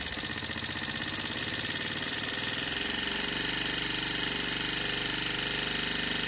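Lexmoto Valiant motorcycle engine running on its converted carburettor. Its note wavers from about half a second to three seconds in, then settles into a steady idle.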